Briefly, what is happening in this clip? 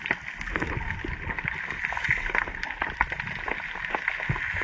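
Underwater sound picked up through an action camera's waterproof housing during a freedive.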